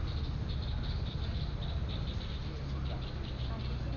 古風公園, Da’an Dist., Taipei City - Traditional markets and the park
Traditional markets and the park, Bird calls